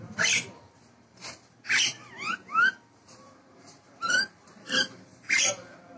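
Caged Nias hill myna calling in full voice: a string of short, loud whistles and harsh calls about once a second, several of them sweeping upward in pitch.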